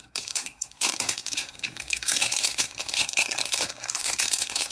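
Clear plastic shrink-wrap crinkling and crackling as it is pulled off a spray bottle, in dense rapid crackles that pick up about a second in.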